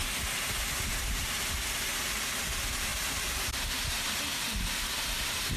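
Large waterfall pouring into its pool, a steady rushing hiss, with gusts of wind rumbling on the microphone.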